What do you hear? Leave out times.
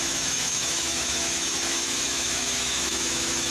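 Radio-controlled Align T-Rex helicopter running with a high steady whine.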